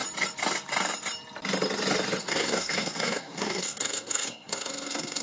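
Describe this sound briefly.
Turning tool cutting into wood spinning on a lathe: a harsh, rattling scrape, broken by several brief gaps.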